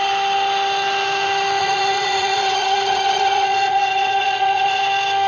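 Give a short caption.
CNC router spindle running at a steady high whine while its bit cuts into a wooden board, with the hiss of the cut under the tone.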